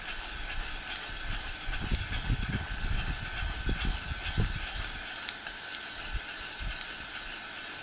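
Electric heat gun blowing steadily with a thin whine into a steel pot of coffee beans, with scattered sharp pops of the beans in second crack. The beans rattle and scrape as a spoon stirs them, more heavily in the first half.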